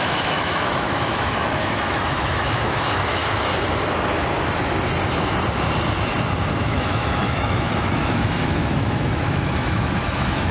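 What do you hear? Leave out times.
Twin rear-mounted turbofan engines of a Bombardier CRJ regional jet running steadily as it taxis, with a constant high whine over a broad engine rush.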